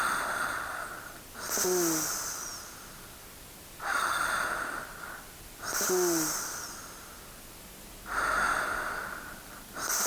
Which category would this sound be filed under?
Sound effects > Human sounds and actions